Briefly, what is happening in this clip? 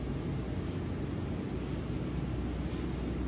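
Steady low roar of a gas burner firing under the frying pan, with no change in level.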